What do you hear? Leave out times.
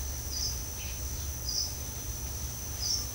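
Steady low hum of background noise.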